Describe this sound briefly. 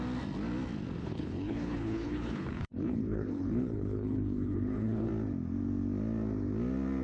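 Off-road vehicle engine running under way, its pitch rising and falling again and again as it revs up and eases off.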